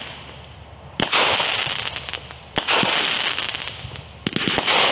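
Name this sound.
firework cake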